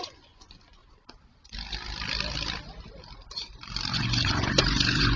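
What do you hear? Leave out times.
Tennis balls struck by rackets on an outdoor hard court.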